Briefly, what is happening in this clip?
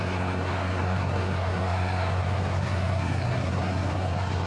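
Diesel tractor engine pulling hard under load while ploughing with a mounted reversible plough: a steady drone with a strong low hum.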